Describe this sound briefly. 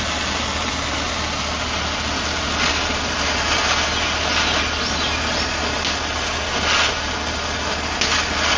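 Hand-held gas torch flame hissing steadily against a steel knife blade, heating its spine for a differential temper, and growing gradually louder. A few sharp clicks come through it.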